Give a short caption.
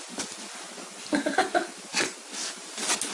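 Cavalier King Charles spaniel puppy playing and scuffling on a carpet: soft scattered clicks, taps and rustles.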